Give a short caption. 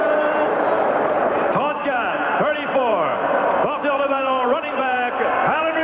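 Large stadium crowd of spectators, a steady dense babble of many voices.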